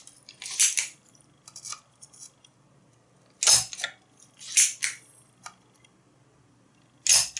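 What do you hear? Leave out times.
Small metal tools clicking and clinking against a circuit board while a transistor is desoldered and pulled out, about a dozen sharp clicks at uneven intervals.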